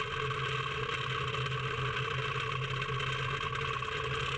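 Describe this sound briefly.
Quarter midget race car engines idling steadily, heard close up from a camera mounted on the car just ahead of its engine's air filter.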